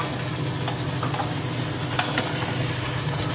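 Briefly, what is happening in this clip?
Genius Blizzard 500 sliding gate operator running, its motor humming steadily as it drives the gate along the toothed rack, with scattered clicks and knocks from the rack and gate hardware. The hum grows louder.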